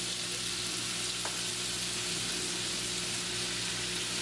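Italian sausages with sliced bell peppers and onions sizzling steadily in a frying pan, over a steady low hum.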